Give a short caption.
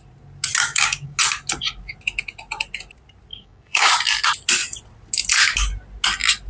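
Crinkling and crackling of plastic as acrylic standee pieces are pressed out of their acrylic sheet and handled. The sound comes as many short crackles.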